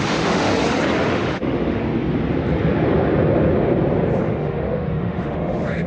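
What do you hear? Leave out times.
Formation of jet aircraft trailing smoke flying past overhead.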